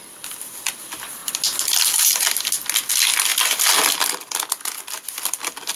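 Foil wrapper of an Upper Deck trading card pack being torn open and crinkled by hand. It crackles from about one and a half seconds in, loudest twice, then tails off into lighter crinkles.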